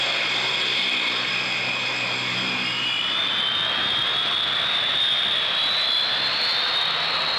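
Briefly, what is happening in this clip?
Four Rolls-Royce Dart turboprop engines of a Vickers Viscount running with a high whine over propeller noise.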